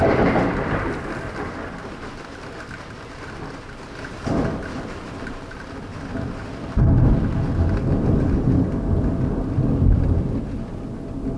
Soundscapes > Indoors
Thunder and Rain Indoors
Thunder then rain in an attic room. Recorded with Zoom H1n.